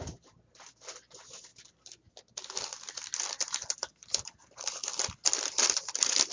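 A plastic-wrapped package being handled and opened: scattered rustles at first, then dense, continuous crinkling from about two and a half seconds in.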